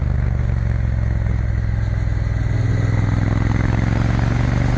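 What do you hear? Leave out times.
Triumph Bonneville T120 parallel-twin engine running under way.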